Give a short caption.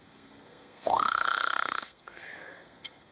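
A woman imitating a tiger's roar with her voice.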